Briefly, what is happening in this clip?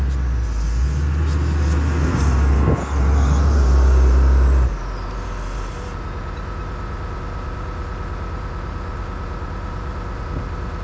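A vehicle or machine engine running.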